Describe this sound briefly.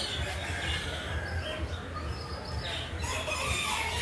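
Caged show poultry calling over one another: roosters crowing and hens clucking, mixed with the chirping of small cage birds.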